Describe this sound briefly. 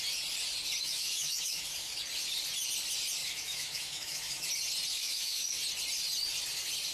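Many lovebirds in a breeding aviary calling at once: a dense, continuous high-pitched chatter of overlapping short shrill calls.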